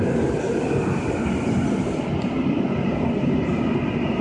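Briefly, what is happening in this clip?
Gwangju Metro Line 1 train running, heard from on board: a loud, steady rumble of wheels on rail.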